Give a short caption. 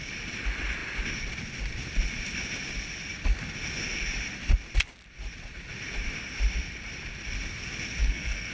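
Wind rushing over the microphone and water rushing past a windsurf board sailing through choppy sea, with frequent irregular low thumps as the board slaps the chop.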